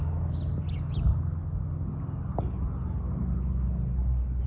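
Wild birds chirping in short calls, several in the first second and a few fainter ones later, over a steady low rumble.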